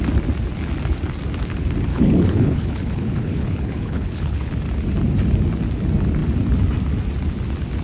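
Wind buffeting the microphone: a low rumbling noise that swells and eases unevenly, strongest about one and a half seconds in.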